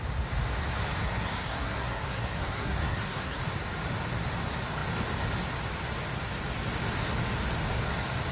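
Steady thunderstorm noise: wind blowing hard across the microphone in a low, flickering rumble, with a steady hiss of rain and wind in the trees over it.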